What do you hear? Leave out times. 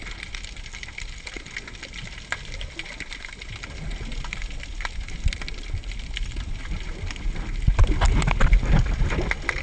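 Water heard through a GoPro Hero3's waterproof housing underwater: a muffled, steady wash with a low rumble and many small clicks and crackles.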